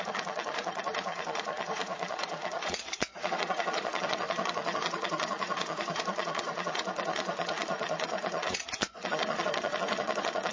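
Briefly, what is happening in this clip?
2 HP Sparter Economy hit-and-miss gas engine running with a steady, fast mechanical clatter.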